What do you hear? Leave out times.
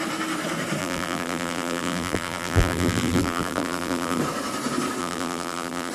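Märklin BR89 model steam tank locomotive running on the layout track: a steady whirring, rubbing motor-and-wheel noise.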